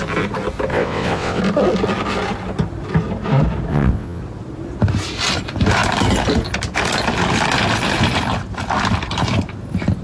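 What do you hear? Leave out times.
Handling noise from a camper table being fitted to a van's carpeted rear door.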